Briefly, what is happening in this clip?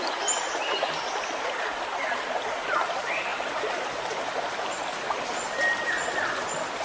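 Caged cucak rante (cucak ranting) giving short, high chirps.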